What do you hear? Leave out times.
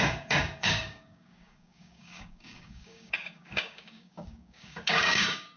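A hammer tapping a long screwdriver wedged between the CV axle's inner joint housing and the transmission.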